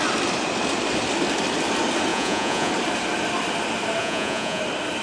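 Kobe Municipal Subway train running, a steady rumble of wheels on rail, with a faint motor tone that falls in pitch over the second half.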